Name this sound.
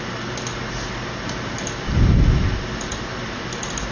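computer mouse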